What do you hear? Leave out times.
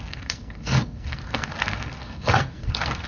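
Hands squeezing and kneading foam-bead slime: green foam beads pressed into thick white slime and soft brown clay. The beads give a crackling, crinkling noise that comes in waves with each squeeze, with a few sharp pops.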